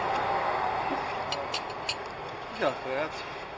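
Café table ambience: a steady background hiss with a few light clicks of china cups and saucers being set down about halfway through, then a short spoken remark.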